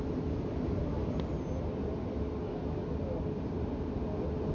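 Steady hum and rumble inside a Dubai Metro Alstom train car standing at an underground platform, with a steady mid-pitched tone from the car's running equipment.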